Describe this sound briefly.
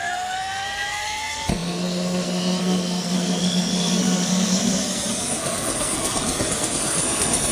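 Helicopter turbine and rotor noise.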